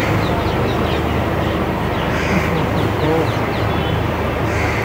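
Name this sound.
crow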